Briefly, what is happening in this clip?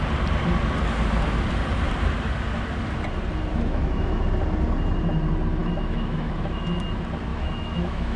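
DAF XF truck's diesel engine running as the lorry manoeuvres slowly.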